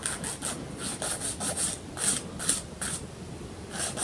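Nail file rasping against a dog's toenails in faint, short, quick strokes, about a dozen in a run, then a pause of about a second and three more strokes near the end.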